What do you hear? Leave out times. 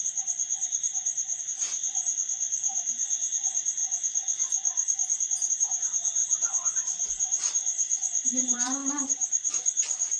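Crickets trilling steadily at night, a fast, high, pulsing trill that is the loudest sound throughout.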